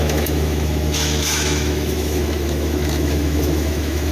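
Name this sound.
motor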